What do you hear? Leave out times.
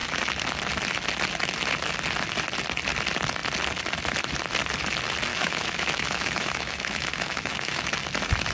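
Steady rain falling, a dense, even patter of close raindrops that holds at one level throughout.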